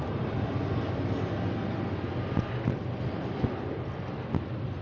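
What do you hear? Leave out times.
Loaded freight train of covered hopper cars rolling through a grade crossing, a steady rumble with a few sharp clicks.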